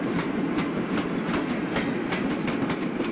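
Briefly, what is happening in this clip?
BR Standard 4 tank engine No. 80072 and its train of goods wagons running past.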